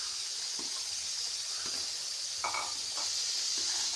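Semolina sizzling in hot ghee in a metal kadhai as it is tipped in and stirred with a slotted metal spoon: a steady hiss, with a few light scrapes and clinks of the spoon against the pan.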